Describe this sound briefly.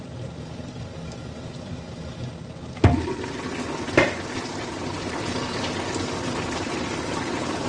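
Lamb stew cooking in a large pan: a steady low simmer under the lid.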